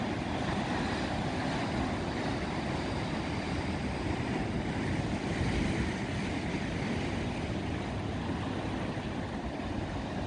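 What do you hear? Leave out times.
Ocean surf breaking over rocks.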